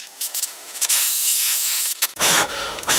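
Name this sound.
power drill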